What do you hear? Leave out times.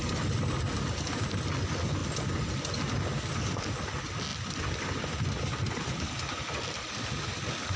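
Vehicle engine running steadily while driving along a rough dirt track, with scattered short rattles and knocks from the bumps.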